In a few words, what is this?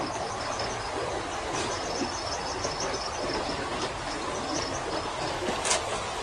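ambience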